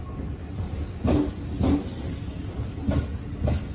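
JR Central 373 series electric train moving off slowly, with a low rolling rumble. Its wheels clack over a rail joint in two pairs of beats, one bogie after the other under each passing car, the clacks about half a second apart within each pair.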